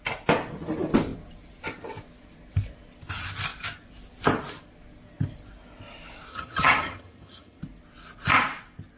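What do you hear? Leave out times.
Kitchen knife slicing a yellow bell pepper on a wooden cutting board.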